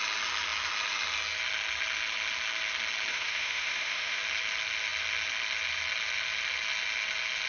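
Hitachi 7.2 V cordless drill running steadily with no load, its small motor and gearbox giving an even whine.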